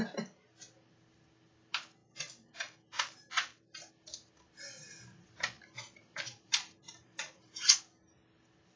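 A deck of oracle cards shuffled by hand: a run of sharp card slaps and flicks, roughly two a second, the loudest about seven and a half seconds in. A short laugh comes at the very start.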